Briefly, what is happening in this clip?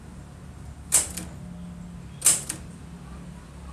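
Old Royal manual typewriter being typed on slowly, one key at a time.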